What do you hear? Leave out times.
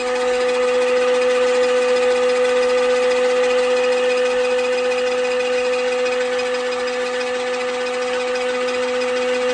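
Small electric motor of a collapsible portable mini washing machine running its spin cycle, spin-drying wet clothes: a steady hum with a constant pitch.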